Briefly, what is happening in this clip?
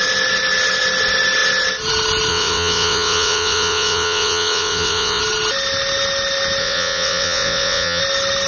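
Handheld belt sander, clamped upside down as a bench grinder, running with a steady whine and hiss as the steel tip of a bayonet blade is ground against the belt to reshape a broken point.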